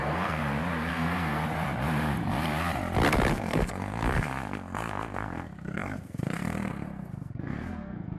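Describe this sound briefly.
Yamaha YZ450F four-stroke single-cylinder dirt bike engine revving under load as it climbs toward the microphone. It grows steadily louder.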